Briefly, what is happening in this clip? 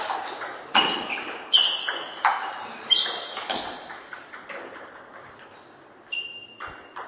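Table tennis rallies: the ball clicking sharply back and forth off the rubber-faced paddles and bouncing on the table. Two points are played, with short lulls between rallies.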